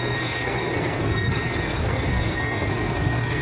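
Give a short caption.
Jet engines of an Ilyushin Il-76-family four-engine transport as it taxis: a steady, loud high turbine whine over a dense engine rumble.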